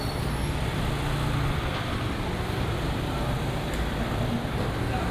東興市場, North Dist., Taichung City - Walking through the market
Walking through the market, From the outdoor market into the indoor market, Traffic sound, Many motorcycles
Taichung City, Taiwan, 22 March 2017, 10:37